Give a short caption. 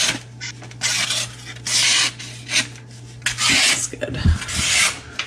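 Marttini fillet knife slicing through a sheet of paper in about six short rasping strokes, a test of the blade's sharpness.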